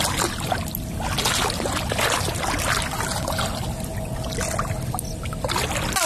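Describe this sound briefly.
Water trickling and dripping from a gill net heavy with small puti fish as it is held up out of shallow water.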